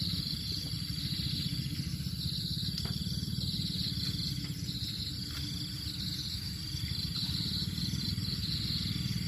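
Insects trilling in repeated high-pitched bursts, each lasting about a second, over a steady low rumble.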